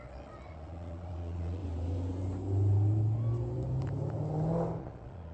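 A motor vehicle accelerating on the street, its low engine note rising in pitch over a few seconds, loudest about halfway through, then fading near the end.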